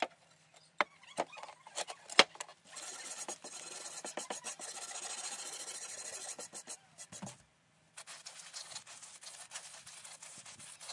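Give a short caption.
Stiff hand brush scrubbing a wet, rusty steel plate in steady back-and-forth strokes.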